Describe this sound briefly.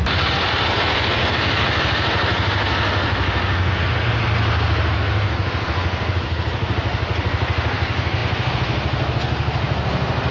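A motor vehicle engine running, its low rumble shifting in pitch.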